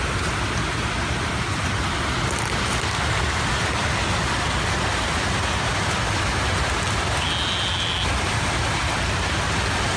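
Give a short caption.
Steady hiss of rain falling on wet ground and floodwater.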